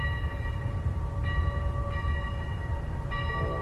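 Steam locomotive bell ringing, struck again about once a second, over the low rumble of the approaching 4-4-0 locomotive. A lower sustained tone joins near the end.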